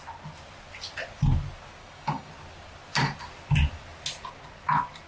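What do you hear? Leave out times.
Screwdriver turning screws snug into a carburetor's top: irregular sharp clicks of the tool and metal parts, with a few duller knocks, about a dozen in all with quiet between.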